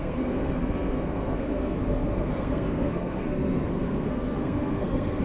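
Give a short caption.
Tokyo Metro Tozai Line subway train with permanent-magnet synchronous traction motors running through a tunnel, heard from inside the car: a steady rumble of wheels on rail.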